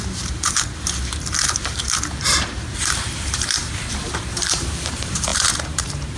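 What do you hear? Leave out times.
Rubik's cube being turned by bare feet.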